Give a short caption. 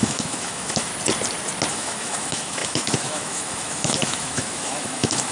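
Footballs being kicked back and forth in a passing drill.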